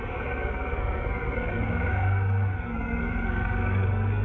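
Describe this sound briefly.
Ducati Multistrada's V-twin engine running under way, its note rising and falling several times as the bike speeds up and slows.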